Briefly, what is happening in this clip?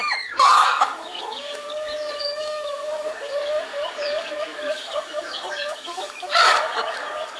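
Domestic hens clucking.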